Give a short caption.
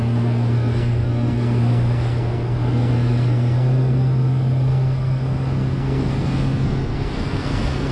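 Motorboat running under way: a steady engine hum under wind buffeting the microphone and water rushing past the hull.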